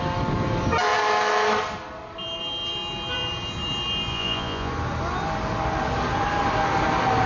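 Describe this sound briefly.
Fire engine's Q mechanical siren winding down with a falling whine, broken by several blasts of its air horn.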